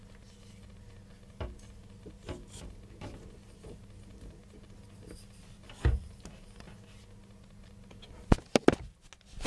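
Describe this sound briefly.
Hands handling the dryer motor and parts inside the tumble dryer cabinet.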